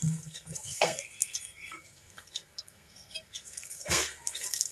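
Hands spreading sliced raw onions over bitter gourd pieces in a steel pot: faint wet rustling and squishing, with small scattered clicks and two slightly louder handfuls, about one second and four seconds in.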